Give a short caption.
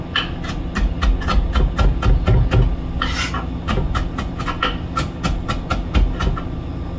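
Kitchen knife dicing a green bell pepper on a plastic cutting board.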